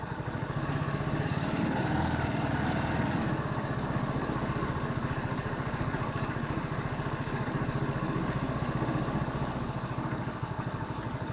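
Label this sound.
engine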